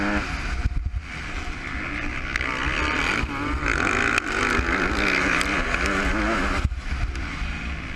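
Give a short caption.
Onboard sound of a dirt bike's engine racing on a motocross track, the revs rising and falling again and again as the rider throttles up and backs off, with frequent short knocks cutting through.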